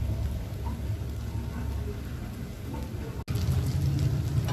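Prawn vadai shallow-frying in oil on a flat tawa: a steady sizzle with fine crackles. It cuts off briefly about three and a half seconds in and comes back louder, as a steel spatula scrapes under the patties to turn them.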